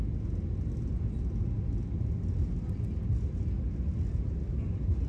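Steady low rumble in the cabin of an Airbus A319 airliner taxiing after landing.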